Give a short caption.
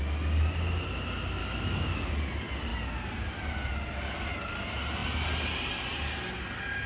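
2011 Autocar garbage truck with an Amrep automated side-loader body working a route.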